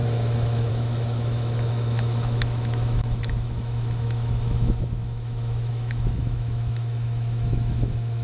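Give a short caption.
A machine running with a steady low drone and a few faint tones above it, broken by a handful of sharp light clicks.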